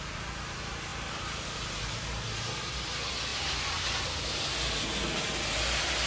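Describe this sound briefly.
Vehicle engines running steadily: a low rumble under an even hiss, with no distinct revs or events.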